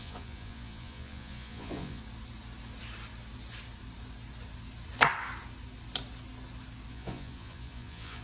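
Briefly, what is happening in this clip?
Chef's knife cutting through an onion onto a wooden cutting board.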